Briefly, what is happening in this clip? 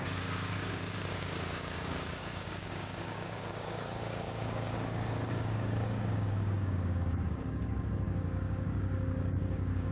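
ATV and Rammy ATV brushcutter mowing through tall field grass, engines running steadily under load.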